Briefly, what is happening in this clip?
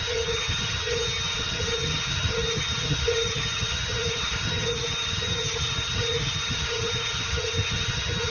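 Handheld rotary tool running at high speed while its small bit carves foam: a steady high whine over a low rumble.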